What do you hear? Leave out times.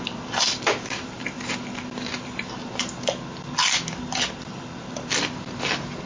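Close-miked eating sounds: a person biting and chewing food, with irregular crunches and smacks.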